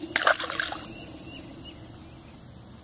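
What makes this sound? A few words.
water splash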